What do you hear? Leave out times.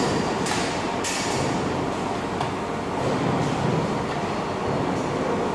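Factory noise around a robotic welding cell: a steady machine drone broken by several louder clanks from the jig and fixture.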